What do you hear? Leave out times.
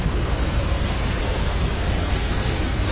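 Steady hiss of background noise from the recording, with no other sound over it.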